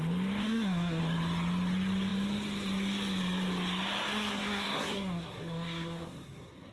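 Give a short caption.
Nissan Patrol's diesel engine revved hard and held at high revs under full load as it climbs a muddy trench.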